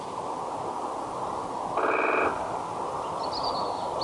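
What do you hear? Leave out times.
Great spotted woodpecker drumming on a tree trunk.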